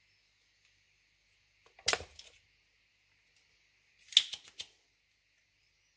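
Two short bursts of clicking and clatter, about two seconds apart, from tools being handled while the circuit board is desoldered; the first has more of a low knock in it, the second is sharper.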